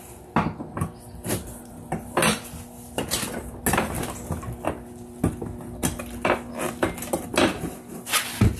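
Metal frame poles of a Home Depot pirate ship prop knocking and clinking as they are handled and slid into the frame: irregular sharp clicks and clanks, over a faint steady hum.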